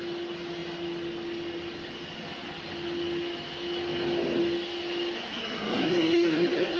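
Vacuum cleaner running steadily: a constant motor whine over a rush of air, growing a little louder in the second half.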